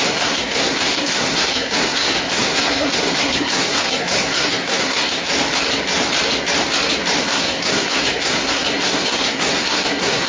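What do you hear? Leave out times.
Monotype composition caster running with a rapid, even mechanical clatter as it casts lead type one character at a time from a punched paper ribbon.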